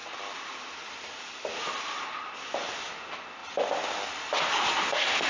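Footsteps on a wood floor, a soft knock about once a second from about one and a half seconds in, over a steady hiss. Rustling handling noise from the handheld camera grows louder near the end.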